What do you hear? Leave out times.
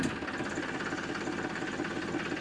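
Farmtrac 45 tractor's diesel engine running steadily at idle just after being started. It is a quiet, smooth sound, without the harsh 'farrata' rattle of an original Ford 3600.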